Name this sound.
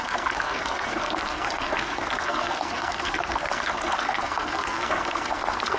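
stream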